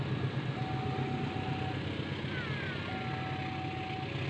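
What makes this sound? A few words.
railroad crossing alarm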